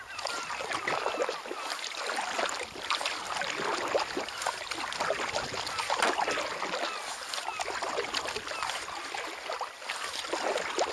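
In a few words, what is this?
kayak paddling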